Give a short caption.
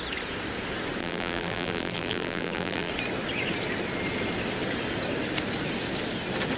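Birds chirping now and then: short, high calls that slide in pitch, over a steady outdoor background hiss.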